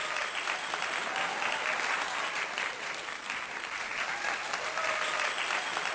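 Crowd applause: dense, steady clapping from many hands.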